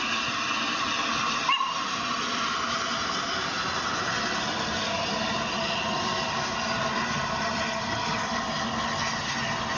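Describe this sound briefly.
Steam locomotive Flying Scotsman hissing steam loudly and steadily while standing.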